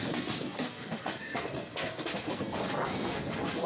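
Passenger train running on the track, heard from aboard: a loud steady rumble with an uneven clatter of wheels over rail joints.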